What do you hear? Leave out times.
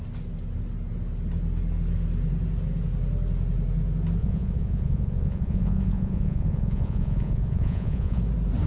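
Cabin noise of a series-hybrid New Routemaster double-decker bus on the move, heard from the upper deck: a steady low drone of the drivetrain and road.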